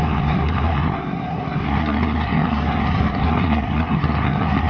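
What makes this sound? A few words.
quadcopter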